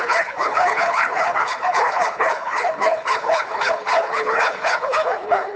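A pack of dogs barking all at once, overlapping barks coming several times a second without a break. About five seconds in, a long held tone joins the barking.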